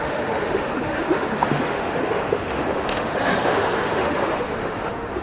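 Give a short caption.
Sea water washing and lapping among concrete breakwater blocks, a steady sloshing wash.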